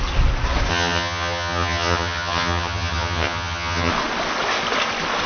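Wind rumbling on the microphone for the first couple of seconds, over a steady wash of shallow sea water lapping and sloshing along a rocky shore.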